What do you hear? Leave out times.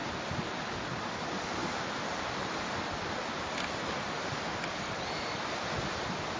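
Steady, even rushing noise with no rhythm to it, with a few faint clicks.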